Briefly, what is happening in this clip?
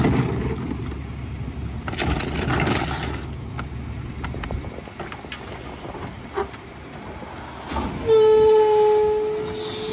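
Rear-loading garbage truck running at the curb while cans are tipped into its hopper, with a few sharp knocks.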